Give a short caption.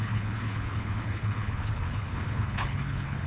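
A tow truck's engine idles steadily while the car sits on the wheel-lift.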